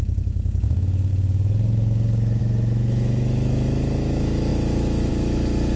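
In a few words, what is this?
ATV engine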